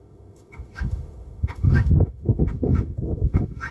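Domestic poultry calling: a run of short clucking calls that starts about a second in and goes on to the end, loudest a little after two seconds.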